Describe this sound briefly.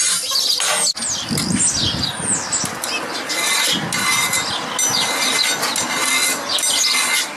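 Metal tools clinking and scraping on steel plate as lines are scribed with a steel scriber along a metal straightedge, in many short irregular clicks. Birds chirp throughout.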